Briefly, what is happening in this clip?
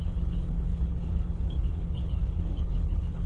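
Steady low rumble of engine and tyre noise inside the cabin of an intercity coach bus moving at highway speed.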